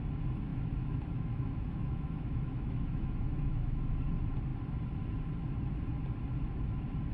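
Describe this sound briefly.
Steady low rumble of a car heard from inside its cabin, unchanging throughout.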